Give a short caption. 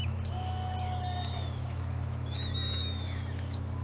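Bird-like chirps and whistled calls, several short curving chirps and a few lower falling whistled notes, over a steady low drone.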